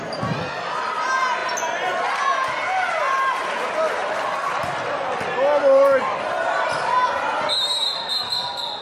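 Basketball game in a gym: the ball bouncing on the hardwood court and sneakers squeaking under crowd voices and shouts. Near the end a referee's whistle blows steadily for about a second and a half.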